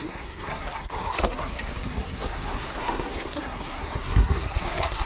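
Calm sea lapping gently at the shoreline, with a low rumble of wind on the microphone.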